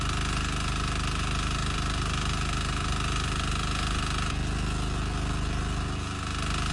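Single-cylinder air-cooled diesel engine of a mini tiller running steadily with a knocking clatter as its rotary tines dig into the soil. The engine dips briefly about six seconds in.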